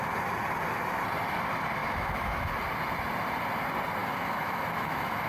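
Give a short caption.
Handheld gas torch flame hissing steadily while it heats a glass bead onto a steel tip. It burns in three runs, each started with a click.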